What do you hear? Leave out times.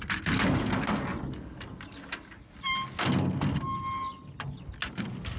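Knocking, clattering and rasping scrapes from working loose the old plastic emergency roof hatch and its tar sealant on a school bus roof.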